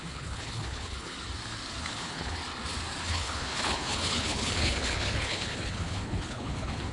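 Wind buffeting the microphone: an uneven low rumble with a hiss that swells midway through.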